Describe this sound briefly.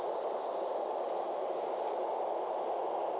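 Ocean surf washing onto the beach: a steady, even rushing noise of waves with almost no rise and fall.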